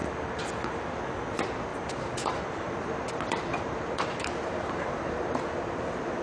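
Tennis rally on a hard court: sharp pops of racket strings striking the ball and lighter knocks of the ball bouncing on the court, about one every second, the loudest near-side hits about two seconds apart.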